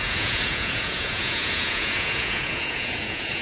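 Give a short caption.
F-22 Raptor's Pratt & Whitney F119 jet engine winding up on the ground.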